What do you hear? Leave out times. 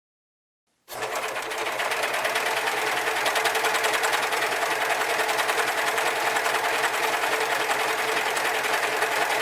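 Singer ProFinish 14CG754 serger starting up at slow speed and stitching along a fabric edge, running steadily with a dense mechanical whirr.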